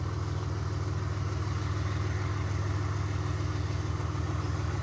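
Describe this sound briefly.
GE WDG4G (ES43ACmi) locomotive's turbocharged four-stroke V-12 GEVO diesel engine chugging steadily as it hauls a tanker train, with a deep, even firing pulse.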